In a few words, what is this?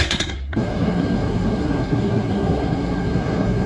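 hammer on anvil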